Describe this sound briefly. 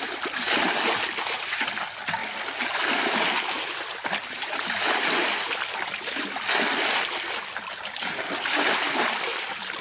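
Muddy ditch water being bailed out with a plastic bucket.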